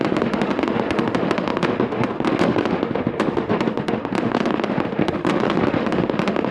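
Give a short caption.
Arena crowd applauding: a dense, steady patter of many hands clapping.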